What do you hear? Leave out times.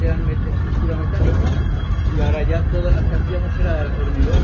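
Funicular car running down its inclined track, a steady low rumble, with passengers talking over it.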